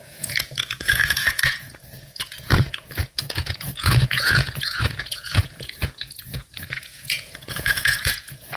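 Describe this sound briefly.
A person biting and chewing semi-melted ice close to the microphone, with soft to medium crunches.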